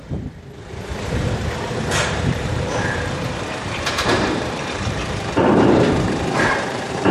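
Komatsu forklift engine running as it drives off with a loaded pallet, a faint steady whine over it. Two loud bangs about five and a half seconds in and again nearly two seconds later.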